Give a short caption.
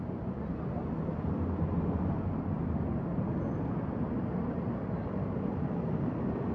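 Continuous city road traffic.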